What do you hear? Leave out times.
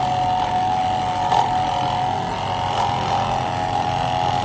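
Small electric pumps of a ceramic-membrane water test rig humming steadily, with water and air bubbling in the tank.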